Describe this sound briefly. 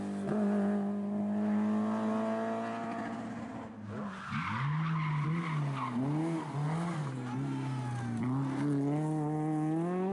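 Race car engines at full throttle, revving up through the gears, the pitch climbing between each shift and falling back at every change, with several cars passing in turn. Tyres squeal at times.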